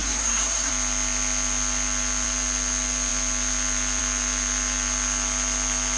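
Steady electrical mains hum with an even hiss and a thin high whine, unchanging in level.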